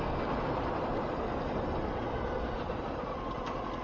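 Honda Fireblade inline-four sport bike on the move: a steady mix of engine, wind and road noise on the bike's microphone, getting a little quieter as the bike slows toward the traffic lights.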